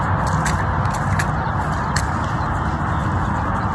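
Footsteps on a concrete sidewalk, a few soft irregular steps, over a steady background noise.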